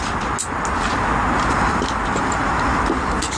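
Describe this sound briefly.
Steady drone of road traffic, with a few light clicks from the camp stove being handled.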